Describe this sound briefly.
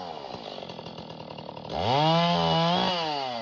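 Husqvarna 61 two-stroke chainsaw cutting firewood.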